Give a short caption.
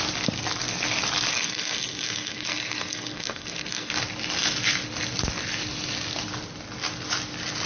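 Clear plastic shrink-wrap being torn and peeled off a Blu-ray case by hand, crinkling continuously with frequent sharp crackles.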